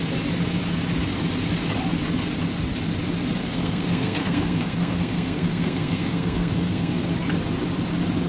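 Tomato, turmeric and cumin paste sizzling steadily in hot oil in a pan as the masala is fried down, with faint scrapes of a spatula stirring it now and then. A steady low hum runs underneath.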